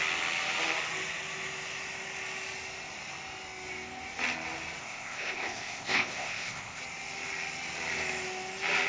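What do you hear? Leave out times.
Mikado Logo 480 electric RC helicopter in 3D flight: a steady high motor whine with rotor buzz that swells and fades as it moves around.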